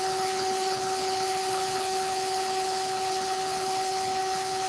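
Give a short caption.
Ridgid 16-gallon wet/dry shop vacuum switched on.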